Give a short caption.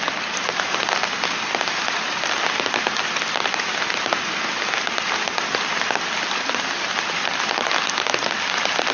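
Steady rain falling, with many separate drops tapping on a surface all through.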